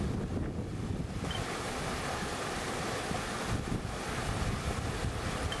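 Steady rushing noise of a river flowing over stones, mixed with wind buffeting the microphone, with a couple of faint small clicks.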